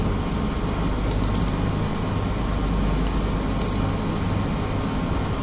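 A few faint clicks of computer input over a steady low room hum. There is a small cluster about one and a half seconds in and another about four seconds in.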